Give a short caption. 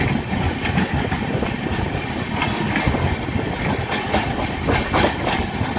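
Two Indian Railways express trains running side by side at speed, heard from aboard one of them.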